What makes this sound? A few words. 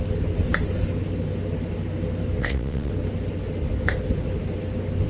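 flintknapping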